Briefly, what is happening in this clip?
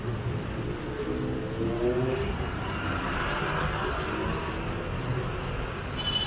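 City road traffic: cars and buses passing in a steady noise.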